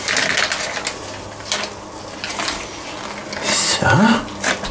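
Baking paper crinkling and rustling as it is lifted and folded over a bacon weave, in a few short bursts, mostly in the first second and again just before a brief spoken word near the end.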